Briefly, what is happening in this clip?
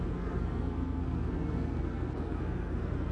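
Heavy diesel engine of a Dynapac CA302D padfoot soil compactor running steadily with a low hum, broken abruptly a few times.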